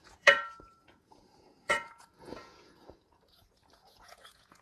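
A kitchen knife carving roast chicken in a cast iron skillet: soft crunching as the blade goes through the crisp skin and meat, and two sharp metallic clinks with a brief ring, about half a second in and again a second and a half later, as the blade knocks against the skillet.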